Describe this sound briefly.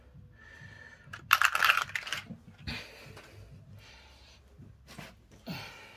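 A clear plastic packet of .22LR polymer snap caps being handled: the packet crinkles and the caps click against each other in a few short bursts.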